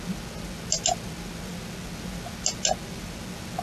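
Computer mouse button clicks against near silence: two quick pairs of short clicks, about a second in and again near three seconds.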